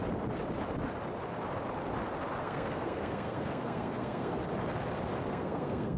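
Steady wind rushing over the microphone of a camera carried by a downhill skier, mixed with the hiss of skis sliding on packed snow.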